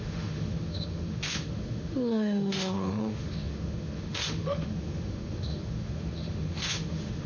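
DSLR camera shutter firing four single shots, spaced one to two and a half seconds apart.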